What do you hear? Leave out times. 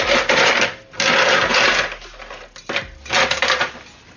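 Ice cubes clattering and grinding in a plastic bowl as a stainless steel mixing bowl is set down and pressed into them, in three bursts of rattling.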